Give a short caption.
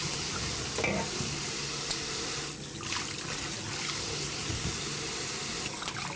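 Kitchen tap running into a stainless steel bowl in a steel sink as vegetables are rinsed by hand, with a few sharp knocks and clinks against the bowl.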